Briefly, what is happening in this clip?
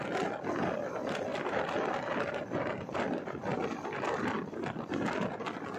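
Running noise of a moving LHB passenger train: wheels on the rails and rushing air as a steady dense rumble.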